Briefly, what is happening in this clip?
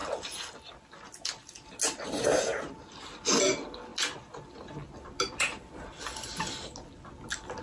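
Thukpa noodles and soup slurped up in several long noisy draws.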